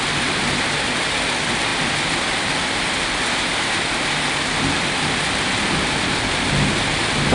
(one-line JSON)
{"title": "Calle 29 nro 16A-47 - LLUVIA Y TRUENOS MOCOA 05 ABRIL 2019", "date": "2019-04-05 22:10:00", "description": "Llueve en Mocoa. A dos años de la avalancha que, según cifras oficiales registró más de 350 muertos, y que según las comunidades podrían haber llegado a más de 1.000. Dos años en donde cada vez que llueve de esta manera, la gente no duerme, el trauma persiste. 45 días sin suministro de agua.", "latitude": "1.16", "longitude": "-76.65", "altitude": "652", "timezone": "America/Bogota"}